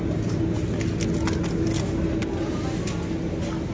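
Steady hum of a supermarket's refrigerated display cabinets, with a few short crackles of plastic food packaging being handled about a half to two seconds in.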